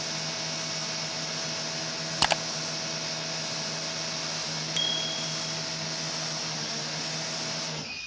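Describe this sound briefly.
Pressure washer running, its motor humming under the hiss of the water spray as it washes the unexposed photo emulsion out of a screen-printing screen.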